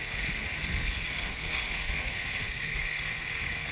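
Open passenger motorboat under way: a steady rush of engine, water and wind, with wind buffeting the microphone in low, irregular rumbles.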